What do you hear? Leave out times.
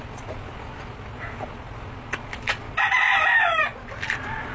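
Crisp bites and chewing of a raw guava, with scattered short crunches.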